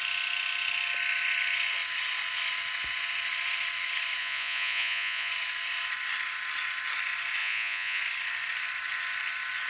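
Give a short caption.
ENCHEN Blackstone 3 three-head rotary electric shaver running steadily while it is moved over stubble on the neck: a constant motor whine under a hiss that rises and falls as the heads press and slide over the skin.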